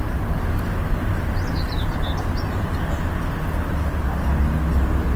bikers along mosel river - Alf, bikers along mosel river
recorded may 31, 2008 - project: "hasenbrot - a private sound diary"